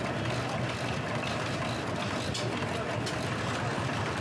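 Old stationary engine running steadily, with a few short sharp clicks.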